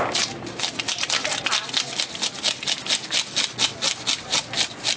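Plastic fish scaler scraping scales off a grouper's skin on a cutting board, in quick, even strokes of about three to four a second.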